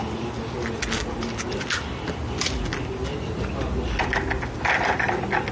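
Dry uncooked rice rustling and pattering as it is scooped and poured with small plastic cups in a plastic bin: scattered light clicks and brief hisses, busiest about four and a half seconds in.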